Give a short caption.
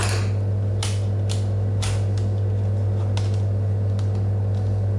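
Scattered clicks and light metallic taps as the plastic and metal panels on a laptop's underside are handled and the metal plate over the hard drive is taken off.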